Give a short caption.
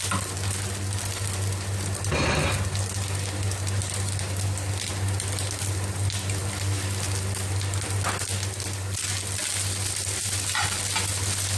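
Cooked rice coated in egg yolk being stir-fried in a pan.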